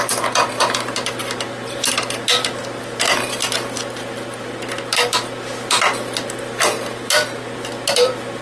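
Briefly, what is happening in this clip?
Metal tool clinking and scraping against the valve springs and retainers in the valve chamber of a small Briggs & Stratton engine block, in irregular sharp clicks.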